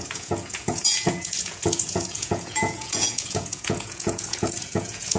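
Oil crackling and spitting around a bread omelette frying on a tava over low heat: a steady run of small pops, about three or four a second, with louder hissing surges about a second in and again about three seconds in.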